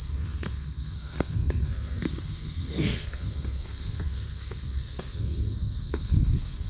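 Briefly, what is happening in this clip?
A steady, high-pitched chorus of insects in the forest, with scattered clicks of footsteps on the path.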